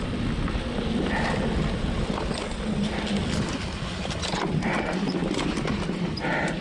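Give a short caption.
Electric mountain bike riding over a rough, sandy trail.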